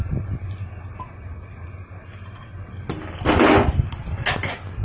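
A dark frying pan tipped over a ceramic plate: a short scraping clatter about three and a half seconds in, then a single sharp tap a moment later.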